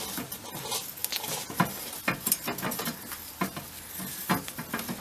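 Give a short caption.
Steel cottered crank arm being worked loose by hand and slid off the bottom bracket axle.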